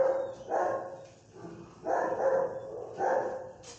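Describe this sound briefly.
Dog barking over and over in runs of several barks, with short pauses between the runs.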